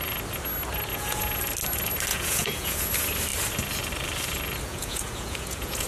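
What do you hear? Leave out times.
Palm-leaf wrapper being peeled and torn off a sticky rice cake by hand: quiet crinkling and rustling of the leaf strips with scattered sharp snaps.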